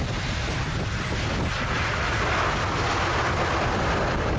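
Boeing 777 freighter on its landing rollout on a wet runway: a loud, steady rush of jet engine and wheel noise with a deep rumble underneath, swelling about two seconds in.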